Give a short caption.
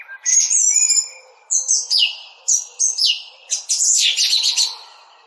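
Birds chirping: many short, quick high calls one after another, with a faint steady hiss underneath.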